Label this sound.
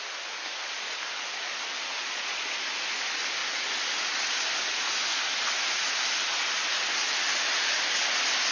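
waterfall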